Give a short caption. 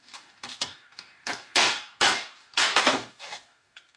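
Electric drill whining steadily as it bores out a rivet in a rusty steel lever part.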